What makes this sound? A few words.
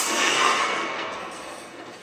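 knocks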